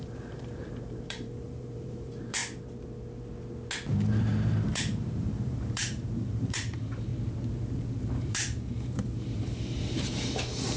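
Sharp clicks, about seven, at irregular intervals over a steady low hum; the hum grows louder about three and a half seconds in.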